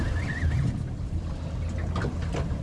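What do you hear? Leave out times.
Wind buffeting the microphone and water slapping against the hull of a small anchored boat, a steady low rumble throughout.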